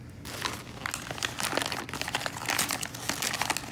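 Paper gift wrapping crinkling and rustling in quick irregular crackles as a wrapped present is picked up and handled, starting about half a second in.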